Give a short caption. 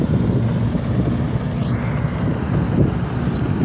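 1976 New Holland 1530 combine harvester running while cutting standing grain: a steady engine drone under the continuous rushing noise of the header and threshing machinery.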